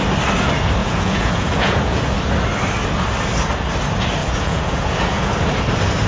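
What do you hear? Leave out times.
Norfolk Southern freight train rolling past: a steady rumble of covered hoppers and boxcars, with scattered clicks of wheels over the rails.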